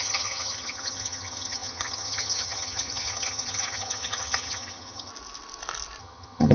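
Water poured in a steady stream into a pot of smoked fish and vegetables, splashing onto them; the pour stops about five and a half seconds in. A sharp, loud knock follows near the end.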